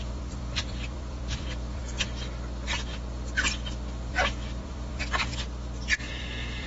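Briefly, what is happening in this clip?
A utensil stirring yogurt in a bowl, with scattered light clicks and scrapes against the bowl, over a steady low hum.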